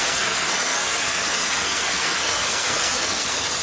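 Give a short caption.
Waterfall heard from right under its falling water: a steady, full hiss of water pouring and splashing, with no break.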